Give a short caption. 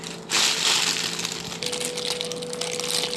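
Crisp fried salted fish being pulled apart with a fork and a plastic-gloved hand on a plate.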